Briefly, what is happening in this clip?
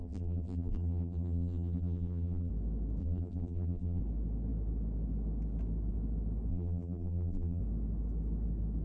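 Steady, loud low rumble of an Airbus A330 airliner heard from inside the passenger cabin, engine and airflow noise without speech.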